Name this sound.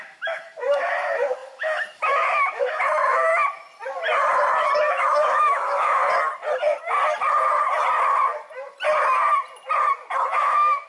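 dog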